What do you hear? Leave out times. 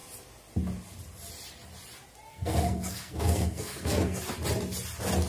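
Steel tailoring scissors cutting through newspaper laid on a table.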